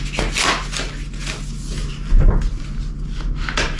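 Sheets of sandpaper rustling as they are handled, with scattered taps and a dull knock about two and a half seconds in.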